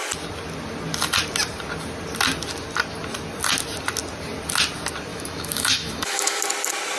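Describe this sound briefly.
Kitchen knife slicing potatoes and green chillies on a plastic cutting board: irregular sharp knocks as the blade strikes the board, over a steady low background.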